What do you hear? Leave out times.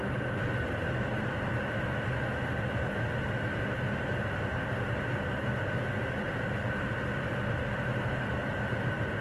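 7-ton-class liquid rocket engine (Nuri's third-stage engine, kerosene and liquid oxygen) firing at steady thrust during a long-duration hot-fire test: a loud, unbroken rush of noise with a steady high-pitched tone running through it.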